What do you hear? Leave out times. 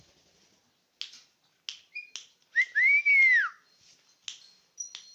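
Asian pied starling (jalak suren) singing.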